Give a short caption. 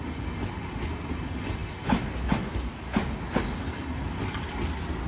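ES2G Lastochka electric multiple unit pulling away: a whine of several tones climbs steadily in pitch as it accelerates.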